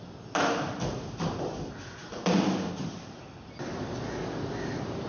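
Heavy thuds and knocks of actors moving and striking on a rehearsal stage: two loud thumps about two seconds apart with lighter knocks between, each with a short ring of room echo. Near the end these give way to a steady background hiss.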